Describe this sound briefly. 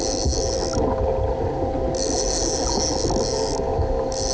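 A fishing kayak on open water while an angler fights a fish on a conventional rod and reel.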